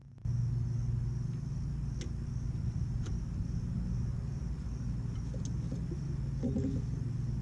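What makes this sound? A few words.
motor hum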